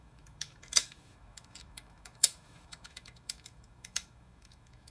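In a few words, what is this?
brake caliper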